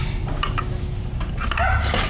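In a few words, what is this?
yelps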